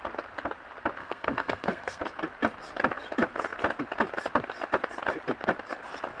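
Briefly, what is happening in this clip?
Rain pattering on a taut surface: a quick, irregular run of small sharp taps of varying loudness, with no let-up.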